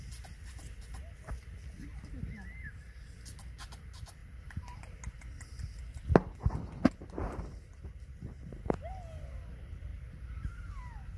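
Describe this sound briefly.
Black goats eating apples from a hand in an open meadow.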